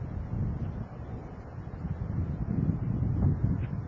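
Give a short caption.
Space Shuttle Discovery's solid rocket boosters and main engines heard from far off during ascent: a low, uneven rumble that swells and fades, with a few faint crackles.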